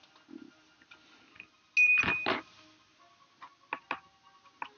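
Watercolour painting tools being handled off the paper: a sharp clink with a brief ringing tone about two seconds in, then a couple of knocks and a few lighter clicks.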